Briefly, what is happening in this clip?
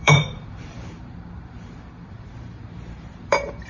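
Glassware and cups clinking as coffee servers are handled.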